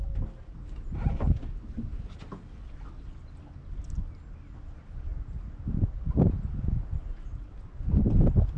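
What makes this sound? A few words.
wind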